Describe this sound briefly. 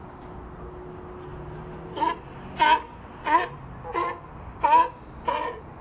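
California sea lion barking.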